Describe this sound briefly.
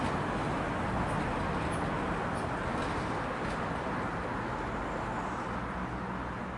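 Double-deck electric tram running away along its track.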